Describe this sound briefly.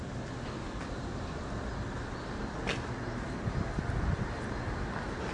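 Steady low rumble of a Tobu 500 series electric train rolling slowly through the yard.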